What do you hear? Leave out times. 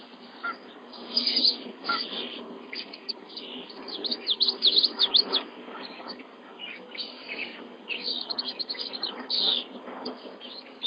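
Crane chicks peeping: many short, high chirps, some alone and some in quick runs, over a faint steady background.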